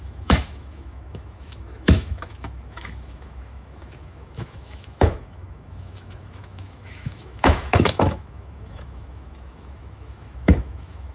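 Axe chopping into a knotty firewood round: five sharp chops a few seconds apart, with a quick run of knocks just after the fourth, about seven and a half seconds in.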